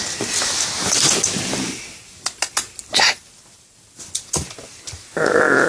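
A ferret scuffling and tussling with a plush teddy bear on carpet: irregular rustling and scrabbling with sharp clicks and scratches, and a short louder noise about five and a half seconds in.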